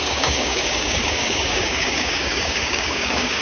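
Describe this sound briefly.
Water of a mountain stream rushing steadily over small waterfalls into rock pools.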